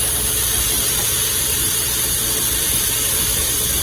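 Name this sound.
water tap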